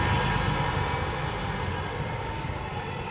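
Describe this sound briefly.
A motor vehicle going past.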